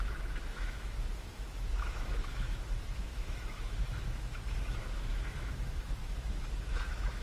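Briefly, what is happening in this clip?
A canoe being paddled across calm water.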